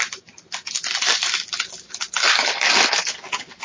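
Upper Deck Synergy hockey card pack wrapper crinkling as it is torn open and pulled off the cards. It comes in irregular bursts, loudest about two and a half to three seconds in.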